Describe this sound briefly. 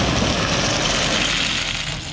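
A tractor-drawn tipping trailer pours recycled hardcore (crushed brick and stone) out of its raised body as it drives, giving a long rushing, rattling slide of rubble over the running vehicle.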